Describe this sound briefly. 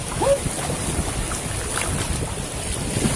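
Wind noise on the microphone over shallow water splashing and sloshing as a person wades through it and prods the bottom with a long stick.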